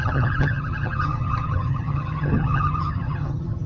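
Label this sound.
fishing reel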